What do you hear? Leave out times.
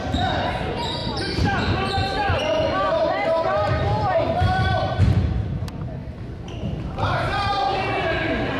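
A basketball bouncing on a hardwood gym floor a few times.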